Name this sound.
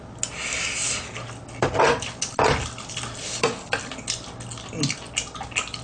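cutlery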